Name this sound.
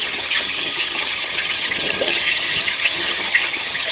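water tap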